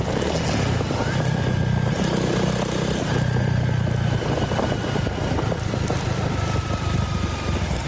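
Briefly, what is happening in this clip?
Honda Rebel 250's single-cylinder engine running loud through an Over Racing SS megaphone muffler while being ridden. The engine note rises several times as it pulls through the gears.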